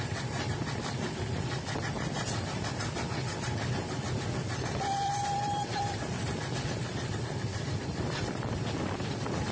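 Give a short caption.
Steam-hauled ballast train with an ex-GWR 6400 class pannier tank, heard from the rear brake van as it gathers speed: a rumble of wheels on the track that grows steadily louder, with a rapid regular beat.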